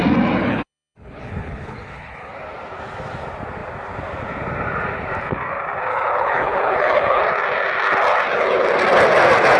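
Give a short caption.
Military fighter jet engines passing low overhead.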